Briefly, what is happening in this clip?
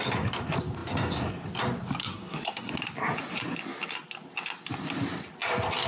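Two pipe wrenches gripping and turning a threaded fitting on steam boiler piping, one holding back against the other: irregular metal clicks, ratcheting and scraping as the jaws bite and slip on the pipe.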